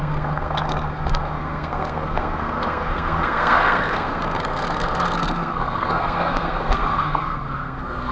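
Car engine and tyre road noise heard through a dashcam inside a moving car, a steady hum. About four seconds in there is a brief swell of tyre noise, like a skid.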